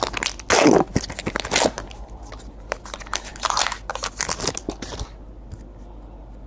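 Hands sliding and flipping baseball trading cards through a pack, a quick run of papery rustles and crinkles that stops a little after four and a half seconds in.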